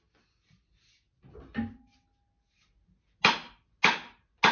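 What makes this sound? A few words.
axe handle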